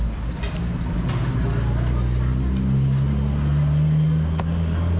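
A motor vehicle engine speeding up close by, its pitch rising over a couple of seconds and then holding. A couple of sharp knocks, typical of a cleaver chopping on a board, sound over it.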